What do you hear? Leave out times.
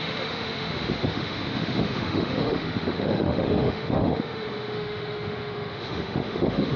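Dump truck engine running close by, a steady rumble throughout.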